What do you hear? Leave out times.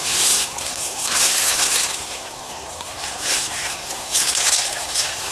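Leaves and plant stems rustling in short, irregular bursts as they are handled.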